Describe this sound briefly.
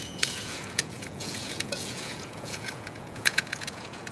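Hand squeezing and rubbing grated coconut in a clay pot, a crunchy rustle.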